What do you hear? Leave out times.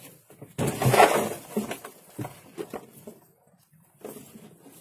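Irregular scuffing and knocking of a landed marlin being handled on a small boat's deck.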